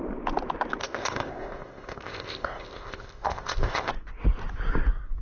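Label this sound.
shotgun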